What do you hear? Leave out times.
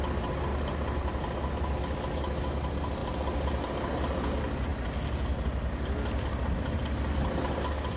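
Idling diesel semi-truck engine: a steady low drone, with a faint steady high tone above it.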